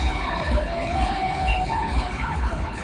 Xinmin Rd., 宜蘭市東門里 - Festival
Festival, Traffic Sound, At the roadside
Sony PCM D50+ Soundman OKM II